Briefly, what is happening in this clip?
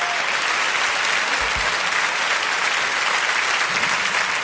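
Large live audience applauding steadily in response to an act being introduced.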